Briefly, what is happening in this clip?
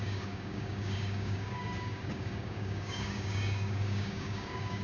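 Tank cars of a Union Pacific manifest freight train rolling past close by, with a steady rolling noise of wheels on rail.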